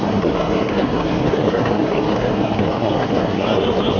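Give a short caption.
River water flowing over and around rocks in a steady rush.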